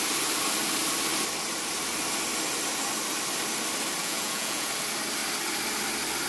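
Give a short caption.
Small rice milling machine running steadily while hulling and polishing paddy.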